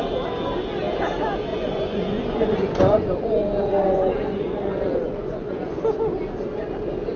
Brussel, Belgium - Brussels Centraal Station
The Brussels Central station, a big underground train station. Walking into the main hall with huge reverb and after, listening to a train leaving the platform 6. This is the busiest station of the world. Only with 6 tracks, a train every 20 seconds in business day and rush hour.